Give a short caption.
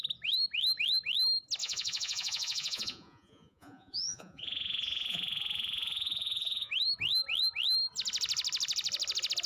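Yellow domestic canary singing in phrases.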